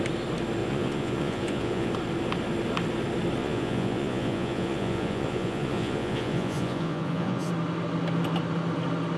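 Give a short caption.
Beverage-Air UR30GE mini fridge's compressor and condenser fan running, freshly charged with R134a through its suction line: a steady hum of a few low tones over a wash of fan noise.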